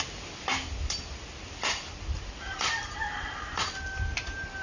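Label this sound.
knocking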